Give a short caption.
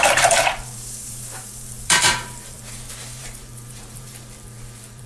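Handling noise at a painting table.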